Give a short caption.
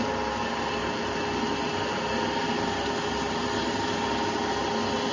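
Drill press boring into a steel truck kingpin blank clamped in a vise: a steady motor hum with the noise of the bit cutting metal.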